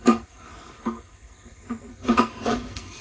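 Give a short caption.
Scattered light taps and knocks of a pencil marking a wooden shelf and a thin wooden upright being handled against it.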